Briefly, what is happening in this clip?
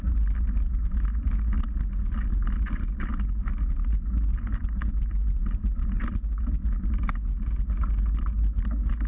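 Trek 29er mountain bike riding over a rocky dirt trail, heard through the camera mounted on the bike: a loud, steady low rumble of tyre and wind noise with frequent small rattles and clicks from the bike over bumps.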